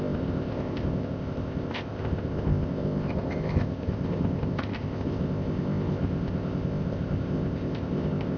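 Diesel engine and road noise of a Mercedes-Benz Atego truck heard from inside the cab while driving. The engine hum grows stronger about halfway through.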